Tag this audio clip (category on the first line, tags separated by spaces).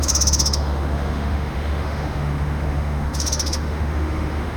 Sound effects > Animals
2025 bird Dare2025-05 H2n Mono morning rivesaltes